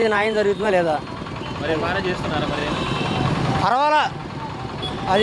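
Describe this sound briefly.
A man talking in Telugu over steady street traffic noise. A motor vehicle's engine runs nearby.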